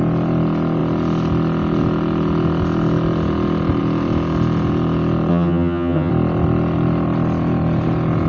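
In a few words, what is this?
boat engine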